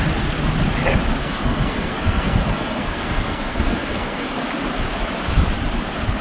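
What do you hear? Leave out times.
Steady rushing of a small moorland stream.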